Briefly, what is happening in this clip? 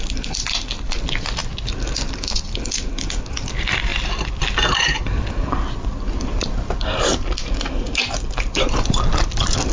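Shells of Argentine red shrimp cracking and crackling as they are peeled by hand, mixed with chewing of the shrimp meat: many irregular sharp clicks and crunches.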